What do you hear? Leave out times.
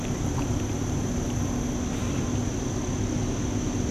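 Crickets chirring steadily in a high, even drone over a low steady hum.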